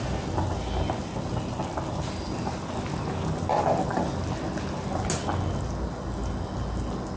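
Pot of chicken broth simmering with a steady low bubbling hiss. A few light knocks of cookware come about four seconds in, then a sharp click a little after five seconds.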